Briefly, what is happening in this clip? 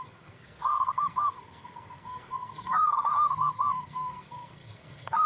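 Zebra dove (perkutut) singing.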